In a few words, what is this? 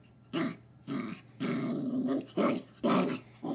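dog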